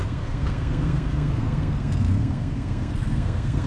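Street traffic: a steady low rumble of vehicle engines with a faint haze of street noise above it.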